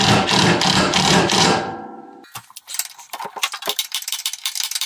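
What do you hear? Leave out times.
Hand tools working on the excavator's cooling-system fittings.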